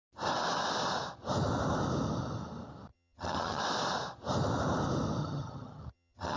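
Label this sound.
breathing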